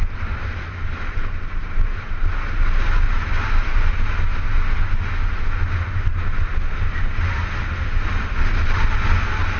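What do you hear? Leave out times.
Wind buffeting the microphone of a mountain bike's camera with the steady rumble of the tyres rolling fast over a dirt trail, a continuous noisy rush without distinct events.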